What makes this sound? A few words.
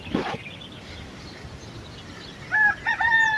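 rooster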